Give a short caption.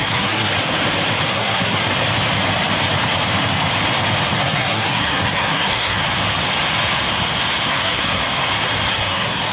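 Long freight train of container wagons hauled by an EF65 electric locomotive rolling across a concrete railway viaduct.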